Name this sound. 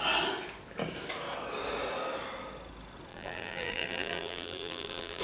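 breathing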